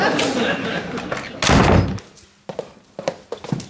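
A door slamming shut: one loud thud about halfway in, followed by a few light taps.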